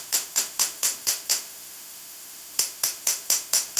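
A small metalworking hammer tapping a hand-held punch against metal, with sharp metallic taps about four a second. A run of seven taps is followed by a pause of over a second, then six more.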